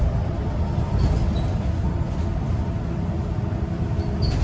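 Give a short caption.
Scania L94UB bus heard from inside the saloon while driving at steady speed: a constant low drivetrain and road rumble, with a faint steady whine from the ZF automatic gearbox.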